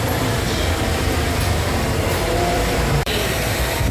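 Steady low rumble of coin-operated washing machines running in a laundromat, with a brief dropout about three seconds in.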